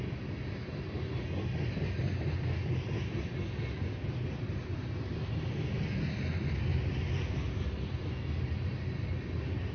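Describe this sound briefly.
A freight train of railroad tank cars rolling past close by. Its steel wheels rumble and clack steadily on the rails without a break.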